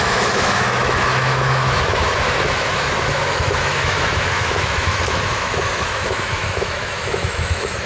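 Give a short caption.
A passing vehicle.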